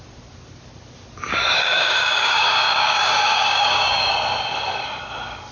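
A man's long, forceful exhale through the open mouth, releasing a breath held at the top of the inhale. It starts suddenly about a second in, is loudest at first, and fades out over about four seconds.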